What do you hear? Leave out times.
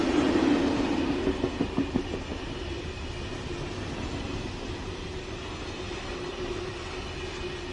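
A freight train hauled by a Siemens Vectron electric locomotive passing at speed, with a steady rumble and hum of wheels on rail.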